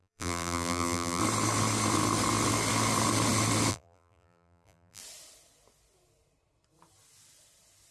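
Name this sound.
food chopper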